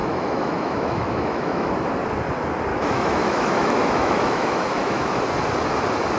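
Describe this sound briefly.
Small waves breaking and washing up a sandy beach.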